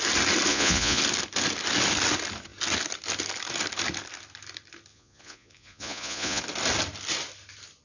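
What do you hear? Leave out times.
Thin plastic bag crinkling and rustling in bursts as a pressure cooker is pulled out of it.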